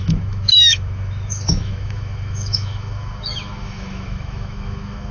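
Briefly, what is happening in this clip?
Blue jays calling.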